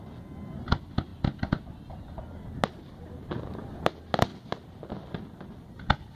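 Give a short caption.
Aerial fireworks shells bursting.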